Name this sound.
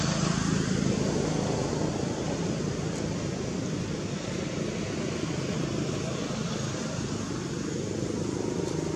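traffic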